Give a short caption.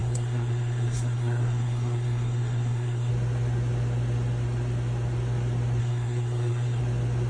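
Mr. Heater Big Maxx MHU50 gas unit heater running, its combustion air blower humming steadily.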